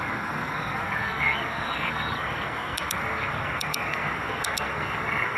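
Computer mouse double-clicks: three pairs of sharp clicks about a second apart, starting some two and a half seconds in, over a faint outdoor background with birds chirping.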